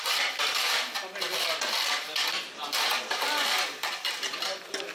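Shovel scraping repeatedly across a concrete floor through rubbish, with cans and bits of debris clinking.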